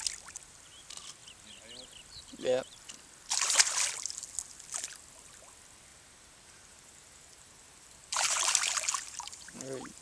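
Water splashing as a hooked striped bass thrashes at the surface while it is landed by hand in shallow river water: two short splashes, one about three and a half seconds in and another near the end.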